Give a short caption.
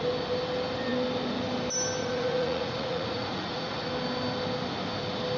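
Electric drive mechanism of a moving nativity scene running.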